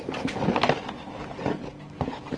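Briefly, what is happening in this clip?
Dry cornflour being sucked up through a drinking straw and eaten.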